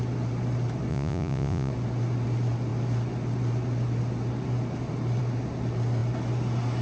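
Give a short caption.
Steady cabin noise of an Airbus A350-900 airliner in cruise: an even rushing hiss.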